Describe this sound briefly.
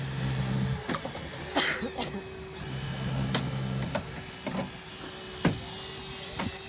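Hydraulic rescue tool (jaws of life) working on a car body.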